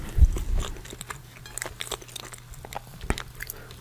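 Close-miked chewing of a mouthful of biscuit cake, loudest about half a second in, then scattered small mouth clicks.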